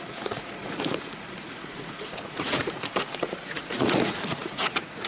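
Clear plastic stretch film crackling and crinkling as it is pulled off a hand roll and wrapped tight around a cardboard box. It is fairly quiet at first, then comes as a run of irregular sharp crackles through the second half.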